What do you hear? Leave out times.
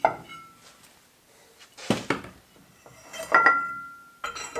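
Metal parts of a CVT driven clutch clanking and clinking as it is taken apart by hand.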